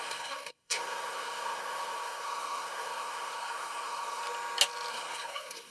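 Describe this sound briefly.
Drill press motor running with a steady whine.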